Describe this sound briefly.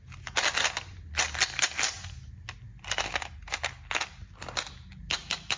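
A plastic chewing-gum bottle and candy packaging handled close to the microphone.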